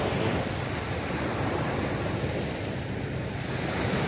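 Small waves breaking and washing up a sandy beach, swelling louder at the start and again near the end, with wind on the microphone.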